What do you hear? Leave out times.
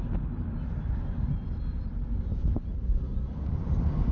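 Car running with a steady low rumble of engine and road noise.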